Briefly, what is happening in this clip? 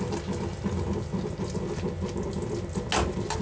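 A metal spoon stirring wet, sauce-coated instant noodles in a metal pan.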